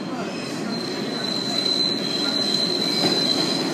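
New York City subway train pulling into a station, its rumble growing louder as it approaches. A steady high-pitched wheel squeal rises over the rumble about a second in and holds until near the end.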